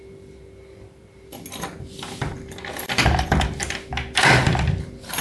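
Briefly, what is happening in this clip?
A wooden door's lock being worked by hand, with keys jangling and metal rattling and clicking.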